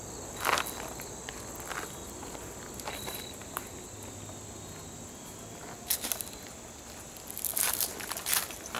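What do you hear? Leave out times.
Steady high-pitched insect chorus of crickets or katydids trilling in the woods, with scattered footsteps and sharp knocks on a dirt trail.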